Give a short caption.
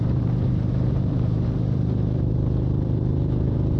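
Car driving at highway speed, heard from inside the cabin: a steady low engine drone with road and tyre noise.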